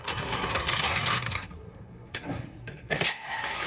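Steel floor jack and jack stand being handled on concrete under a car: two stretches of metal scraping and clanking, each over a second long, the second with a ringing metallic tone, and a single knock between them.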